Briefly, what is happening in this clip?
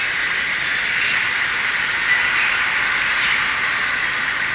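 Spinning reel being wound steadily while a hooked asp is played on a bent rod: a continuous high whirring hiss.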